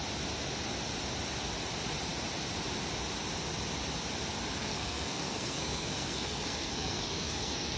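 Steady rushing of a fast white-water mountain river running over rocks.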